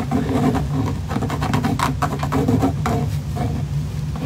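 Turkey feather brushing and dabbing paint onto a canvas, a quick, irregular series of short rubbing strokes.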